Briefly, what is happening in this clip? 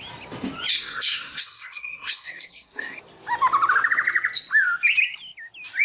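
White-rumped shama calling and singing: a fast, varied run of clear whistles, chirps and harsh chattering notes.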